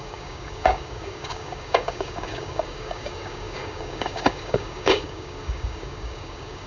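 An oracle card deck and its box being handled on a surface: a few sharp taps and knocks, the loudest about a second in and just after five seconds, with lighter ticks between.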